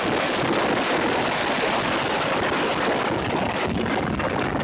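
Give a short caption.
Bass Cat bass boat running under outboard power: a steady rush of wind on the microphone and water along the hull over the engine.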